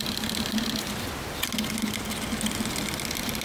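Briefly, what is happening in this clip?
Hand screwdriver turning M4 Phillips screws through a metal monitor-arm bracket into the back of a drawing tablet.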